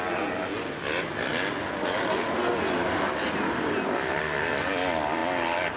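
Several motocross bike engines revving, their pitch rising and falling again and again as the riders work the throttle through the corners and accelerate away.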